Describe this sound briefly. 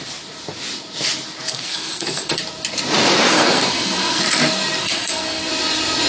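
Inside an NMBS I10/I11 passenger coach on the move: the train's running noise.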